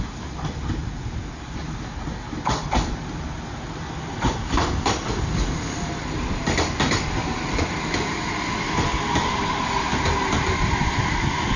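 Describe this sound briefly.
JR Kyushu electric trains at a station.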